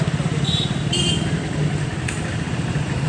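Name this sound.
engine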